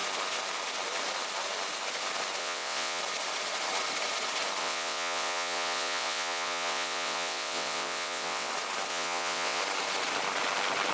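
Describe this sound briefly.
A helicopter's engine and rotor noise heard from aboard.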